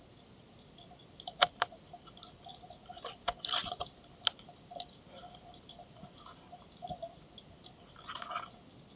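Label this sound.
underwater clicks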